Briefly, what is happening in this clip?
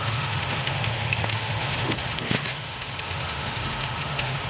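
Model freight train running past: the locomotives' motors whine with steady tones that fade as they pass, over the low rumble and clicking of the cars' wheels on the track.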